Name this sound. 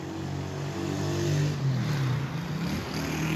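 vehicle engine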